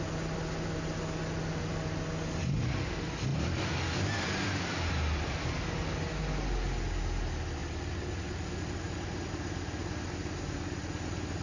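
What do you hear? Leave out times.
1978 MGB's 1.8-litre B-series four-cylinder engine idling steadily on its twin SU carburettors during mixture tuning.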